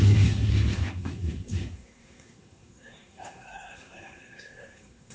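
A low rumble that stops suddenly about two seconds in, then a rooster crowing faintly for nearly two seconds.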